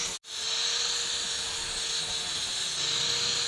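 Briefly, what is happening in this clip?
Handheld angle grinder grinding the flat of a steel cleaver blade, its whine wavering as it is pressed into the metal.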